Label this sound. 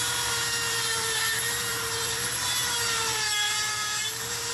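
power tool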